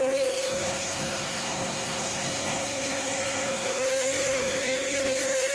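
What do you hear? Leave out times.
Forbes wet-and-dry canister vacuum cleaner running steadily while vacuuming a floor: a constant rushing suction with a steady pitched whine from the motor.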